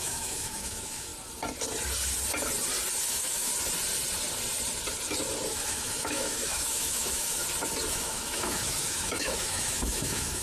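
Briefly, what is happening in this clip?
Chicken meat sizzling in a metal pot as it is fried and stirred with a ladle, the ladle scraping and clicking against the pot.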